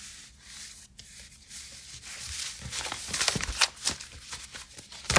Sound effects > Objects / House appliances
Gathering paper spread out and straightening it together